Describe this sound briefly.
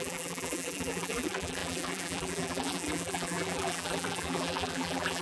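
Boat motor running steadily at trolling speed.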